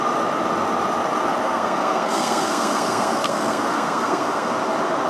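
Diesel engines of InterCity 125 HST Class 43 power cars running at a station platform: a steady drone with a faint whine. A hiss joins in sharply about halfway through.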